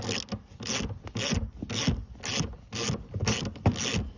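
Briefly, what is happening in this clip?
Socket ratchet wrench working a seat mounting bolt.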